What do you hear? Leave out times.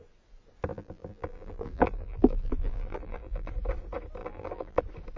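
Tawny owl scrabbling inside a wooden nest box as it hauls in a large, half-plucked bird as prey.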